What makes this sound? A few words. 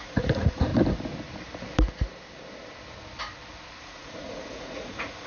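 background noise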